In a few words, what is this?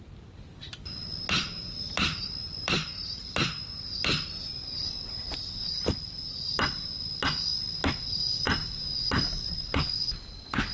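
wood chopping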